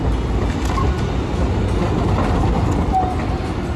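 Low-floor articulated tram rolling along street track with cars and a small pickup truck passing: a steady low rumble of wheels and tyres, with two brief faint squeals, about a second in and about three seconds in.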